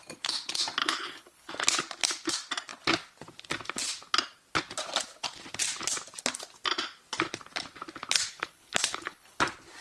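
Plastic snap-lock lids being pressed and clipped onto glass food-storage containers, a soft, irregular run of short clicks and crackles, with the lidded containers knocking lightly as they are set down and stacked.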